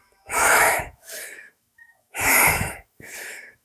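A woman breathing hard with exertion during barbell rows: two strong exhales, each followed by a shorter, fainter breath, about one cycle per rep.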